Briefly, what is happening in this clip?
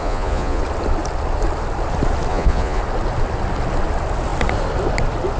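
Shallow spring creek running steadily over stones.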